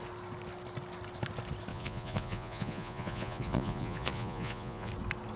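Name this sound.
horse hooves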